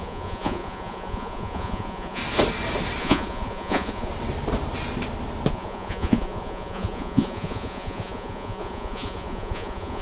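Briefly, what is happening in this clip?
Inside a Mercedes-Benz Citaro C2 LE city bus: scattered rattles and clicks over a low running noise.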